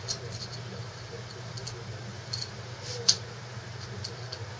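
Scattered small clicks and light taps from hands handling an Invert Mini paintball marker around its grip, with one sharper click a little past three seconds in.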